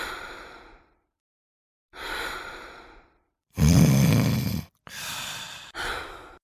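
A person's sleepy breathing and sighs: two long exhales that fade away, a louder, heavier breath about four seconds in, then two short quick breaths in a row as the dozing sleeper startles awake.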